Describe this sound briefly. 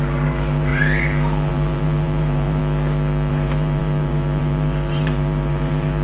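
Steady electrical mains hum, a low even buzz with no change in level.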